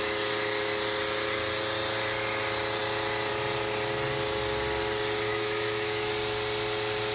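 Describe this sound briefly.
A small Wap Ágil electric pressure washer runs steadily with a constant whining hum, while its snow foam lance, set to plain water for rinsing, sprays a hissing jet onto the car.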